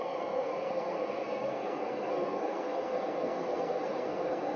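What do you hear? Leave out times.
Steady vehicle noise with a humming tone and a fainter higher whine that slowly fade.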